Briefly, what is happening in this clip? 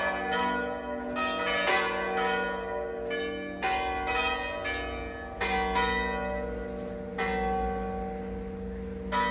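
Full peal of four church bells, Oberascher post-war bells tuned g', b', d'', e'' and out of tune, swinging with overlapping strokes and long ringing tones.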